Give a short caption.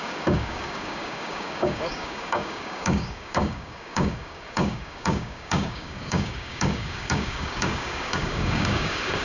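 Hammer driving a nail into a wooden roof batten: a couple of scattered blows.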